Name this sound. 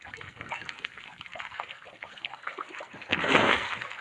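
fish splashing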